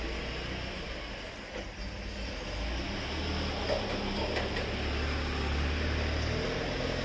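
A steady low mechanical rumble, like an engine running, with a slowly wavering pitch and a few small clicks.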